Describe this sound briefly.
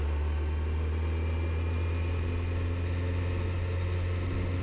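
Honda Nighthawk 750's air-cooled inline-four engine running as the motorcycle is ridden slowly down a street, heard as a heavy low rumble from the bike.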